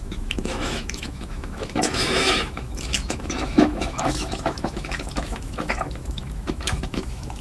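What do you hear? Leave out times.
Close-miked eating of sauce-coated noodles with chopsticks: wet chewing and smacking, broken by a few longer slurps as mouthfuls of noodles are drawn in.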